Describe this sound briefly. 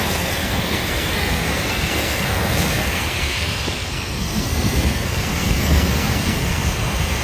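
Waves breaking and washing up on a sandy beach, with wind on the microphone.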